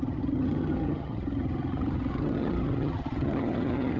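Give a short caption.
Honda 450 four-stroke enduro bike engine running under load, revving up and down as the bike works along deep muddy ruts. Clatter and an occasional sharp knock come from the bike bouncing through the ruts.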